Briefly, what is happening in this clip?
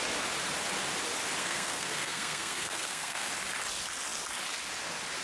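Large multi-level architectural waterfall switched on at its full setting.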